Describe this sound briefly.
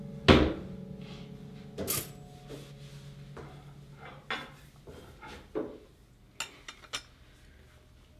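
Kitchen clatter of dishes and a cupboard.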